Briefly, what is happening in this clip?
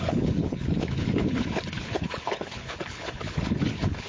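Water scooped and splashed with a bucket in a shallow muddy pool, as it is bailed out, with feet sloshing through the water; short knocks and rustles of steps run throughout.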